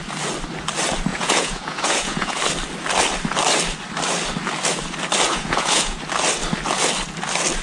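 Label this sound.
footsteps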